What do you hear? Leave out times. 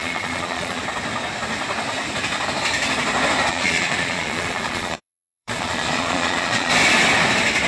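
Express train of red-and-grey LHB passenger coaches rushing past at speed.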